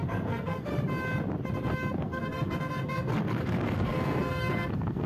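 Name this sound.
bus horn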